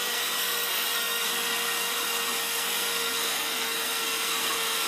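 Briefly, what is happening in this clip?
Portable bandsaw cutting slowly through a thick-walled steel pipe with solid concrete inside, its motor running with a steady whine.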